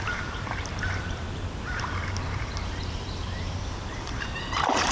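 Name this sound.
kayak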